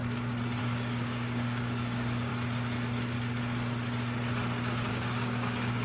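South Bend Heavy 10 metal lathe running under power with the carriage power feed engaged, cutting nothing: a steady motor hum with the whirr of the spindle and gears, unchanging throughout.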